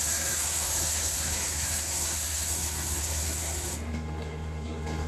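Steady hiss of compressed air venting from a parked double-decker tour bus, cutting off suddenly about four seconds in, over the low hum of the bus's idling diesel engine.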